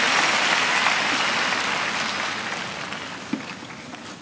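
Large arena crowd applauding, the clapping steadily fading away, with a single knock about three and a half seconds in.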